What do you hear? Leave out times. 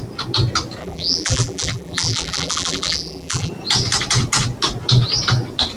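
Computer keyboard typing: faint runs of quick, uneven keystrokes broken by a few short pauses.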